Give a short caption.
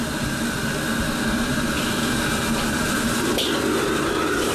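Chinese restaurant wok station: a high-pressure gas wok burner running steadily under a steel wok while a metal ladle repeatedly clangs and scrapes against the wok as greens are stir-fried.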